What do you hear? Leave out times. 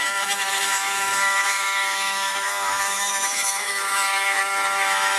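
Oscillating multi-tool running steadily as its blade cuts about 3 mm deep around the plastic housing of a Volvo alarm siren, a continuous high buzz that dips and swells slightly as the blade bites into the case.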